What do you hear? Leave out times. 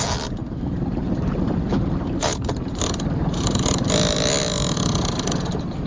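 Lever-drag big-game fishing reel (Shimano Tiagra 30W) worked under load from a hooked bluefin tuna: a run of mechanical gear and ratchet clicks as the line is worked.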